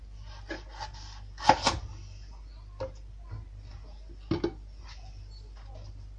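Chef's knife cutting a green bell pepper on a plastic cutting board: scattered sharp knocks of the blade on the board, the loudest a pair a little under two seconds in and another pair about four and a half seconds in.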